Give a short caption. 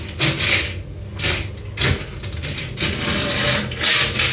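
Box braids rustling and swishing as they are handled and shaken loose, brushing against each other and clothing in a series of swishes.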